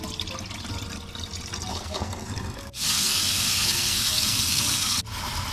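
Water sloshing as gloved hands rinse catfish chunks in a stainless steel bowl. About halfway through, a tap gushes loudly and steadily into the bowl, and the gush turns softer near the end.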